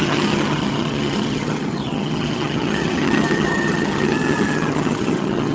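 Radio-controlled aerobatic model airplane flying, its engine and propeller giving a steady drone that swells and fades a little as it manoeuvres.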